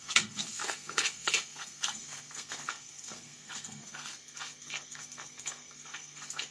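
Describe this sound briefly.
A spoon spreading garlic mayonnaise and ketchup over a pita bread on a plate: irregular scrapes and taps, over a steady hum.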